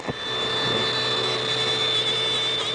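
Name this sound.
angle grinder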